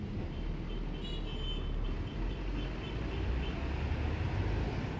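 Diesel engine of a large intercity bus pulling through the junction and passing close, a steady low rumble that grows louder as it nears, over general road traffic.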